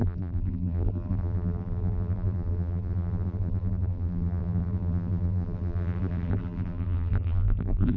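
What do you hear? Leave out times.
Wind buffeting the microphone of an action camera held out on a pole in paragliding flight.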